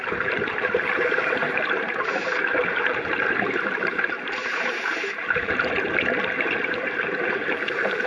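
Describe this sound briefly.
Scuba divers' regulators and exhaled bubbles heard underwater in a pool: a steady rushing gurgle of bubbles.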